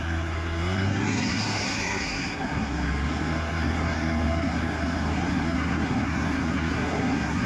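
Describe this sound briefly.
Diesel dump truck idling.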